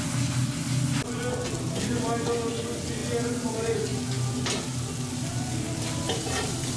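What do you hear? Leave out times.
Strips of meat sizzling on a large concave steel griddle (saç) as a metal spatula stirs and scrapes them, clacking sharply against the steel many times. A steady low hum runs underneath.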